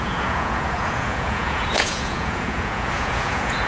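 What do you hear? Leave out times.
A golf club striking the ball off the tee.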